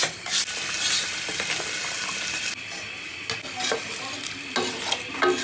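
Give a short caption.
Cooking sounds in three parts. First, water poured into a pot of sizzling duck curry.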